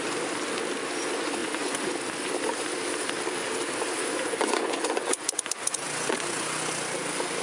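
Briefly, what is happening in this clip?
Steady rushing and rumbling noise of riding a bicycle along a street: wind on the microphone and tyres on the road.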